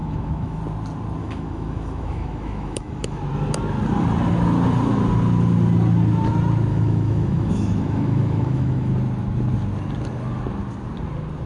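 A motor vehicle's engine hum that grows louder over a few seconds and then fades, over low outdoor rumble, with a few light clicks about two and a half seconds in.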